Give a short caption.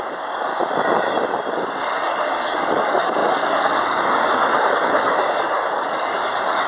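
Autorack freight cars of a vehicle train rolling past: a steady rush of steel wheels on rail with a light clickety-clack.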